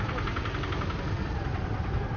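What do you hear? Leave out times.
Busy street noise: a steady low rumble of motorbike and traffic engines close by.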